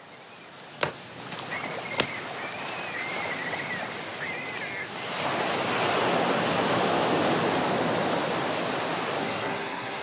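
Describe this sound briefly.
Ocean surf.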